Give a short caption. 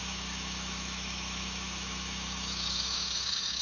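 Electric angle grinder cutting granite, running as a steady harsh grind.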